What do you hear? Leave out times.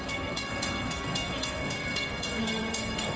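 Container wagons of an intermodal freight train rolling steadily past at speed, a continuous rumble of wheels on rail. Over it a level-crossing warning bell rings steadily.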